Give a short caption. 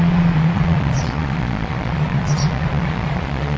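Motorized display turntable rotating.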